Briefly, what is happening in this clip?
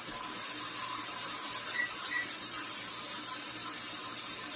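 Kitchen faucet running a steady stream of hot water into a Dutch oven in a sink, filling it.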